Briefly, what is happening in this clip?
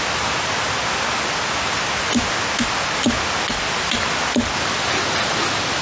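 Hatchet striking a wooden stick: one sharp knock.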